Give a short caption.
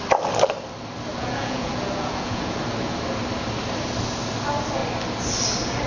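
A touchscreen flavored-water dispenser pouring sparkling water into a cup.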